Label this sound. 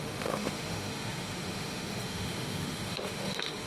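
cutlery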